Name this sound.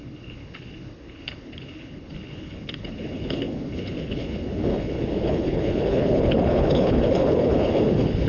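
airsoft gun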